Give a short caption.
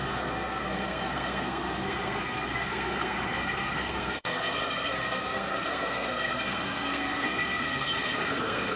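Truck-mounted borewell drilling rig running: a loud, steady engine and air-compressor noise with a steady high tone. Compressed air is blowing water and rock cuttings up out of the bore.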